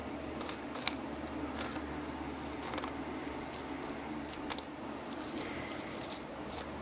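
Pennies clinking against one another as a hand pushes and sorts through a pile of them, in about a dozen short, irregular clicks.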